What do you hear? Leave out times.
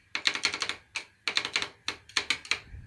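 Two steel spatulas chopping ice cream on a frozen steel plate.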